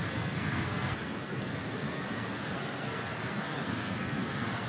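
Football stadium crowd noise: a steady din from the fans in the stands.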